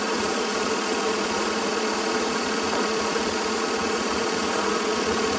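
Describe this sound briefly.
Film projector running: a steady mechanical whir with a constant hum from its motor and film transport.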